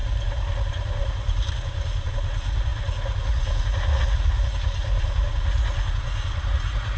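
Wind buffeting the microphone: an uneven low rumble that rises and falls, over a faint steady hum.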